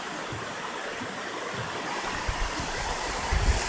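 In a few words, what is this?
stream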